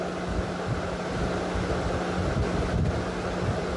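Background noise: an irregular low rumble on the microphone over a steady low hum, with a slightly stronger thump about three seconds in.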